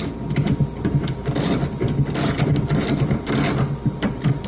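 Socket ratchet wrench clicking in quick, irregular runs as it snugs the nut that holds a windshield wiper arm onto its wiper transmission stud.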